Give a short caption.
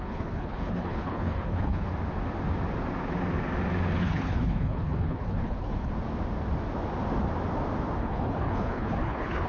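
Car driving along a road: steady engine and tyre noise with a deep rumble. Two brief whooshes rise and fall.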